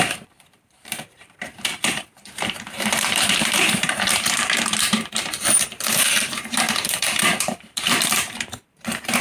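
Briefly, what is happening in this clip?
Clear plastic packaging of a hula hoop kit crinkling and rustling in a small child's hands, with the plastic tube sections inside knocking and clicking.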